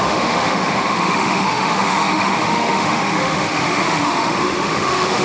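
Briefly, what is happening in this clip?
Long-wand propane torch running steadily, its flame held against the underside of wooden roof boards to char them.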